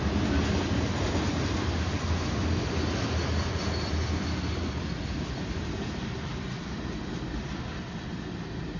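CSX freight train's cars rolling past at speed: a steady rumble and clatter of steel wheels on the rails, easing somewhat in the second half.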